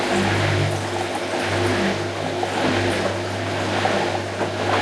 Washing machine 11 rhythm drain
Various sections of washing machine cycle.
washing-machine, machine, water, wash, cycle, washing, soap, rinse